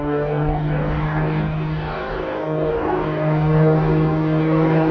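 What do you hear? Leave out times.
Highly modified Pitts Special S2S aerobatic biplane's piston engine and propeller droning through an aerobatic routine, the pitch rising and falling several times as the plane climbs, dives and passes.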